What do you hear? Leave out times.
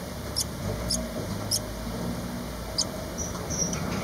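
Barn swallow nestlings, five days after hatching, peeping faintly in the nest with short high peeps.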